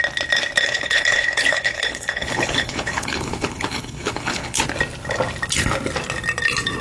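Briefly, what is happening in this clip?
Close-miked chewing of a crisp fried snack: a dense run of small crunches and wet mouth clicks.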